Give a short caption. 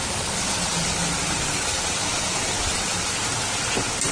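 Bottle gourd curry cooking down in a metal wok with a steady sizzling hiss.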